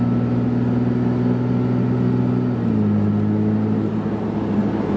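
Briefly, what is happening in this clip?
Cummins turbodiesel pickup accelerating up to highway speed, heard from inside the cab through a 5-inch turbo-back exhaust with a resonated Aero Turbine 5050 XL muffler: a steady, throaty engine drone.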